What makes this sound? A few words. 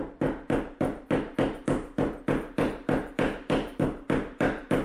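hammer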